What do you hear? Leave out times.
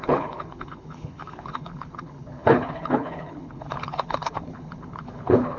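Alpine coaster sled climbing slowly along its tubular steel track.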